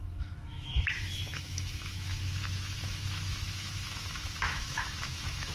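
Hot ghee in a kadhai sizzling steadily as a bowl of wheat flour is tipped in. A sharp click about a second in, as the sizzle starts, and a softer knock near the end.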